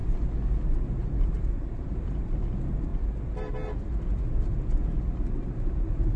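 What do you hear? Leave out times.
Steady low rumble of engine and road noise inside the cabin of a moving Tata Altroz, driven by its 1.2-litre three-cylinder petrol engine.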